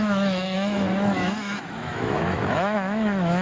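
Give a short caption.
Two-stroke dirt bike engines revving, the pitch climbing and dropping again and again as the throttle is worked, over a steadier lower engine note.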